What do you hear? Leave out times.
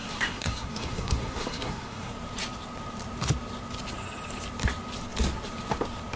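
Trading cards from a freshly opened pack being handled by gloved hands.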